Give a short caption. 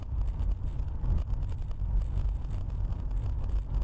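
Steady low rumble of a car's engine and tyres on the road, heard from inside the cabin while driving at a steady pace.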